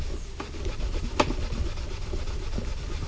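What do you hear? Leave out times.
Steel wool scrubbing back and forth over a blackened steel knife blade: a rapid, dry scratchy rubbing as the black coating is worn off to bare the engraved mark.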